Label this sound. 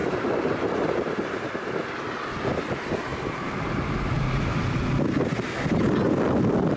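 wind noise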